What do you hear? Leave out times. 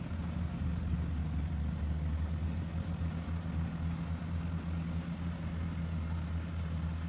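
Small tracked rice combine harvester working a paddy: its diesel engine runs steadily under load while cutting and threshing rice, a continuous low drone.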